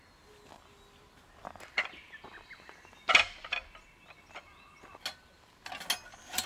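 Camping gear being handled: scattered clinks and knocks of metal and wooden pieces, irregular, the loudest about three seconds in and near the end.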